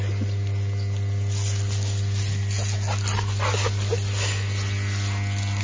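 A steady low electric hum runs under water hissing from a garden hose. Short noises from an American bulldog playing in the spray come between about one and a half and four seconds in.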